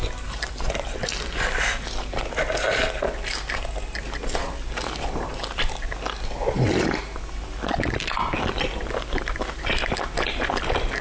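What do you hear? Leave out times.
Close-miked biting and chewing of baked pastries, a steady run of small crumbly crackles and clicks from the mouth.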